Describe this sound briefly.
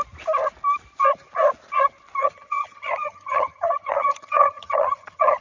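Rabbit-hunting beagles giving tongue on a rabbit track.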